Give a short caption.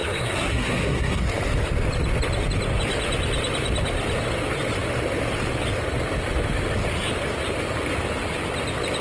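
Water pouring over a small stone spillway into a pond, a steady rushing.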